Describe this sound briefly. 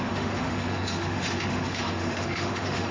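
Small crawler bulldozer's diesel engine running steadily under load, with frequent clanking from its steel tracks and knocks of rock as it pushes rocky soil with the blade.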